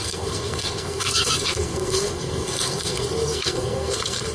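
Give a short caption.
Bushcraft knife and split wooden kindling sticks being handled, giving scattered sharp clicks and short scrapes of blade and wood.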